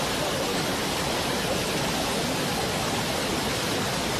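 Waterfall rushing in a steady, loud, unbroken roar of falling water.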